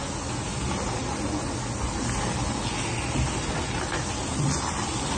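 Custard halwa sizzling in hot ghee in a kadhai as it thickens, stirred with a silicone spatula: a steady hiss with a few faint ticks, the sharpest about four seconds in.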